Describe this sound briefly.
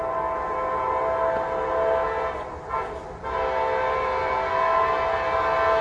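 Arkansas & Missouri Railroad passenger train's multi-note air horn sounding: a long blast, a brief short one.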